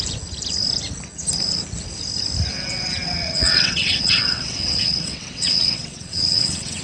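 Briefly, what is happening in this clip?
Baya weaver colony ambience: short, scattered bird chirps over a steady, pulsing high-pitched trill.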